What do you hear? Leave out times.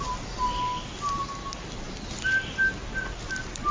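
A person whistling a slow tune in held, steady notes.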